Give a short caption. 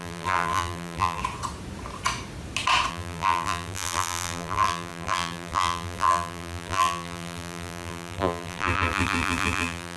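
A white plastic spoon scrapes and taps thick white glue out of a plastic measuring cup into a bowl, making a series of light clicks and taps.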